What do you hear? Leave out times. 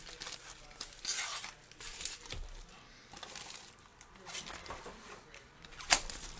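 Panini Select baseball card packs being torn open and their wrappers crinkled as the cards are handled: irregular bursts of tearing and rustling, with no steady sound underneath.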